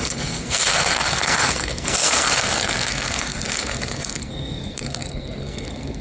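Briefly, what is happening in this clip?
Dry fallen leaves crunching and rustling as they are trodden and pressed.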